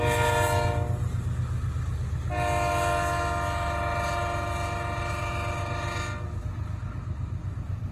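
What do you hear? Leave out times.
BNSF diesel freight locomotives rumbling past while the lead unit blows its multi-tone air horn in the grade-crossing signal: long, long, short, long. After the horn the rumble of the train rolling by slowly fades.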